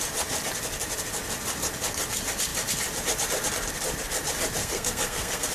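Small bristle fan brush scrubbing back and forth across an oil-painted canvas, a soft scratchy rasp of quick strokes, several a second, as wet colours are blended together.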